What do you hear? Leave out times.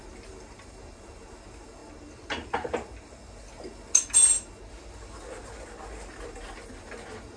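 Kitchen utensils and containers clinking against pots and dishes while a sauce on the stove is seasoned.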